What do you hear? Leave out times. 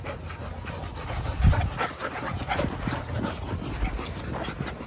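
Dogs panting as they run and play, with scattered light scuffs and thumps. Three sharp clicks in quick succession open it.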